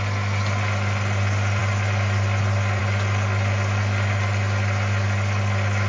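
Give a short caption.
Steady low hum of aquarium equipment running at the crab tank, unchanging throughout.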